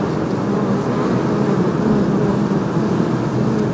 Beehives at Byeonsan
Man-made beehives at ground level within Byeonsan National Park